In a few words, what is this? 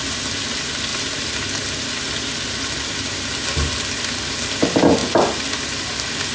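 frying food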